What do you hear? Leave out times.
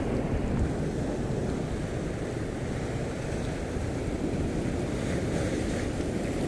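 Waves washing on a shallow reef shore, with wind buffeting the microphone as a steady rushing noise.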